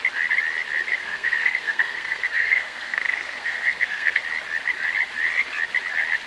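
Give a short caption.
A chorus of frogs calling, many rapid trills overlapping at about the same high pitch.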